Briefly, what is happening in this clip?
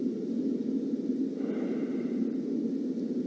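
Steady low rushing noise with a faint hum and no speech, the background noise of the room or the recording.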